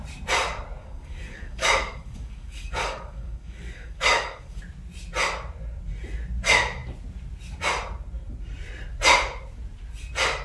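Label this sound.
breathing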